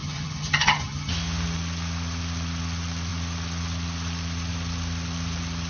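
Steady low machine hum, with a couple of light clicks about half a second in.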